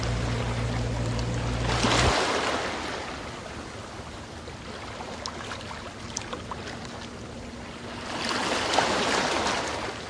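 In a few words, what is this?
water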